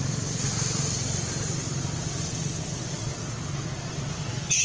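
Steady outdoor background noise, a low hum under a high hiss. Near the end comes a short cluster of high-pitched squeaks.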